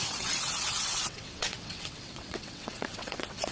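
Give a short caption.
Outdoor cooking: beef patties sizzling in a ridged grill pan in several stretches of steady hiss, with sharp knife taps and handling clicks in between.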